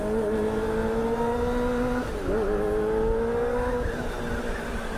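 Kawasaki inline-four sport bike engine pulling under way through a quiet, round-sounding exhaust. The pitch slowly rises, dips briefly about two and a half seconds in, climbs again and eases off near the end, with wind rumble underneath.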